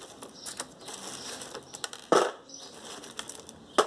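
Pieces of pine bark potting substrate rustling and clattering as a hand scoops them from a plastic basin and drops them into a wooden cachepot, with one loud clatter a little past halfway.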